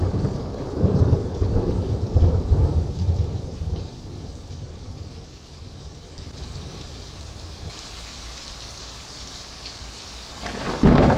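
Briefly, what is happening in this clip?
Thunderstorm.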